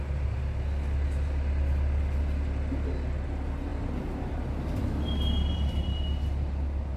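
Steady low engine rumble, with a short clatter near the end.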